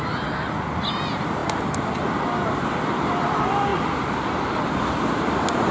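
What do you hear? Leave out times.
Steady outdoor background noise with faint, distant voices, a couple of short high calls and a few sharp clicks.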